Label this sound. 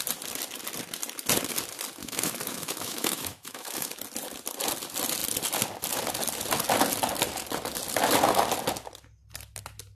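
plastic bag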